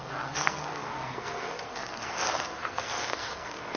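Irregular footsteps through dry leaf litter and undergrowth, soft and uneven.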